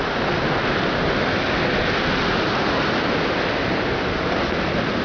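Ocean surf washing against a lava-rock shoreline: a steady rush of waves, with a few short taps near the end.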